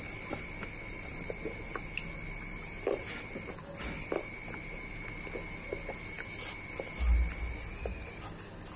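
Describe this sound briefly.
A steady, high-pitched insect trill runs throughout. Over it come scattered sharp clicks and taps of small hard pieces of broken slate pencil and clay being handled on a wooden table.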